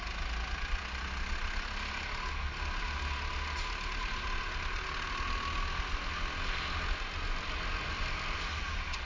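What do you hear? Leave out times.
Go-kart engine running hard through a lap, its whine rising and falling over and over as it revs up and drops back for the corners, over a heavy low rumble.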